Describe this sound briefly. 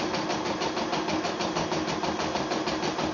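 CNY E960 computerised embroidery machine stitching a design: the needle runs steadily with a rapid, even clatter as the hoop is driven under it.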